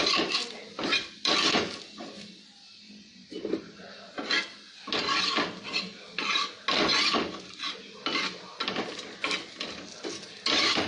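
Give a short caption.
Irregular clatter and scraping of kitchen utensils and pans.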